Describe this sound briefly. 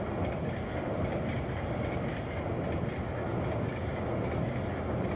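Long container freight train crossing a steel girder railway bridge over a river, its wheels running on the rails.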